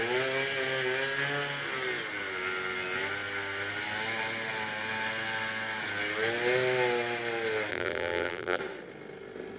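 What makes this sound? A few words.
engine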